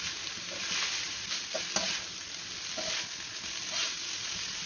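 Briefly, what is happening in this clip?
Mushroom fried rice stir-fried in a hot wok: a steady sizzle as a steel spatula tosses and mixes the rice, with frequent short scrapes and taps of the spatula against the pan.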